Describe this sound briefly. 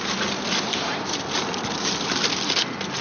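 Aluminium foil wrapper crinkling in a run of small, irregular crackles as a wrapped takeaway meal is handled and opened, over steady outdoor background hiss.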